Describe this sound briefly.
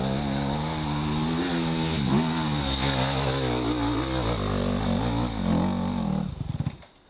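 Off-road dirt bike engines revving hard and unevenly as the bikes climb a steep dirt slope, the pitch wavering up and down with the throttle.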